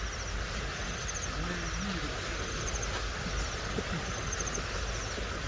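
Seaside evening ambience: a steady low rumble under a short, rapid, high trilled chirp from a small creature, repeating about once a second. Faint distant voices murmur underneath.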